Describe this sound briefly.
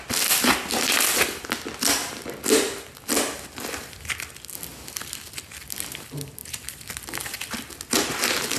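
Hands squeezing and kneading a large mass of thick green slime, which crackles and pops in irregular bursts as trapped air is pressed out.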